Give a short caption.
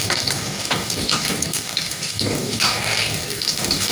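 Battered tofu-and-egg fritters sizzling in hot oil in a wok, with many small pops. A metal spatula knocks against the wok now and then as the fritters are turned and lifted.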